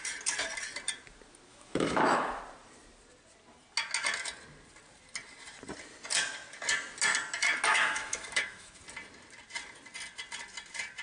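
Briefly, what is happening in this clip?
Hand tools and small metal engine parts clicking and clinking in irregular clusters as the governor springs and linkage are taken off a small single-cylinder engine.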